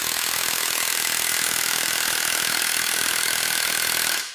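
Milwaukee 2867-20 1-inch cordless impact wrench hammering steadily as it tightens a bolt in a torque test rig, running flat out for its 5-second working torque test and stopping near the end.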